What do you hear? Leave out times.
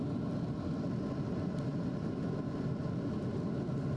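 Boeing 737-800 landing as heard from a cabin seat over the wing: a steady roar of the CFM56 jet engines and the airflow. The roar deepens and swells as reverse thrust is applied after touchdown.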